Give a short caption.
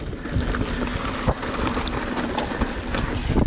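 A YT Capra enduro mountain bike descending a rough, rocky downhill trail at speed: wind buffeting the microphone, tyres rolling over dirt and rock, and the bike rattling, with a steady low buzz underneath.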